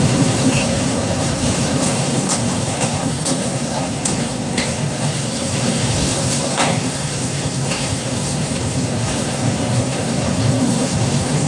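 Food sizzling in a small metal kadai on a gas burner while it is stirred, with several sharp clinks of the spatula against the pan.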